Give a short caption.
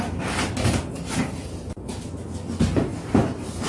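Handling noises from a cardboard shipping box: a series of scrapes and knocks as a chainsaw is lifted out of its packaging.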